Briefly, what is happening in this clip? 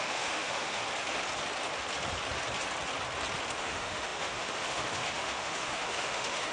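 Steady rain, an even hiss of drops falling on leaves and ground, with water streaming off a roof edge. A faint low rumble comes and goes a few times underneath.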